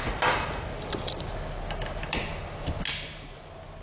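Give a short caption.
Scattered clicks and knocks of metal and plastic parts being handled and fastened by hand while assembling a Creality CR-6 SE 3D printer's frame.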